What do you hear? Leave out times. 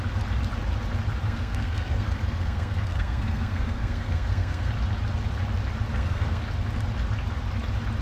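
Coconut-milk broth with vegetables and tilapia simmering in an open frying pan: a steady fine crackling bubble. Under it runs a steady low hum.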